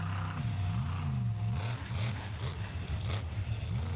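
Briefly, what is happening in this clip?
Monster truck engine revving hard as the truck drives around a dirt arena, its pitch rising and falling again and again.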